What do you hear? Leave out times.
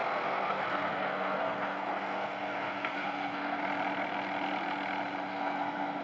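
Light helicopter flying low with a sling load on a long line, its engine and rotor running steadily with two steady low tones, growing a little louder and softer as it moves.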